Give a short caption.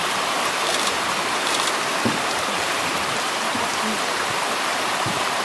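A river flowing over a gravel bed: a steady rushing hiss of water that stays constant throughout.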